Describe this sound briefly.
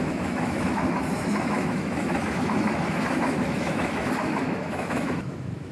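Train horn sounding one long blast and several shorter ones as a passenger train nears a level crossing, a warning to road users.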